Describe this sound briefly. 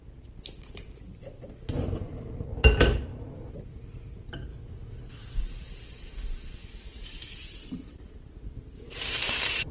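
Kitchen prep sounds: a knife chopping chives and parsley on a wooden board.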